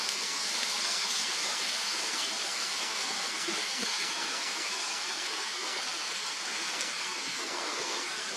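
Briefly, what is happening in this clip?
Steady outdoor hiss.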